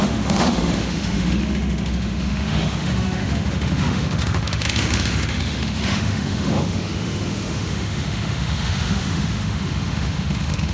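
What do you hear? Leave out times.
Steady low rumble of a running vehicle, with brief faint voices now and then.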